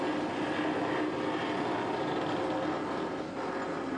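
Large auger drilling rig running: a steady, even machine drone with a faint steady hum under it.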